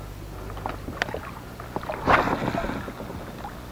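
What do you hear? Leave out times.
Small knocks and clicks of fishing gear in a plastic kayak on calm water.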